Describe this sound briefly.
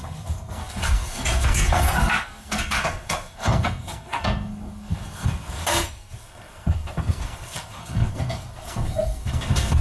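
Intermittent knocks, clicks and thuds of train seat cushions being taken off their metal seat frames and handled, with indistinct men's voices in the latter half.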